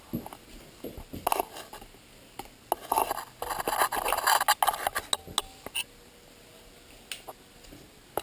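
Close handling noises from a blowgun and camera being moved about: scattered clicks and taps, a stretch of rustling in the middle, then two sharp clicks a little past halfway.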